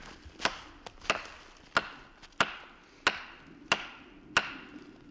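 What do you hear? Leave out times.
A hardwood stick struck against a standing tree trunk.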